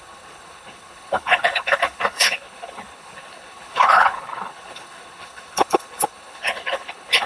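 Small plastic clicks and taps as a contact block is handled and snapped into a pushbutton control-station enclosure, with a sharper snap about two seconds in. A short burst of handling noise follows near the middle, and a few more small clicks come near the end as the terminal blocks are worked.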